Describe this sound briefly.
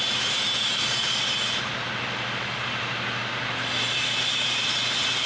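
Steady machinery noise with a constant low hum, running at an even level throughout.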